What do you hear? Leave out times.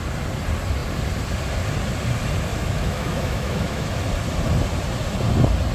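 Ocean surf washing onto a sandy beach, a steady rush, with wind buffeting the microphone.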